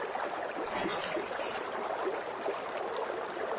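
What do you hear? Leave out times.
Water rushing and splashing around a single floating bamboo pole as a rider skims it across a pond, with a few sharp clicks at irregular intervals.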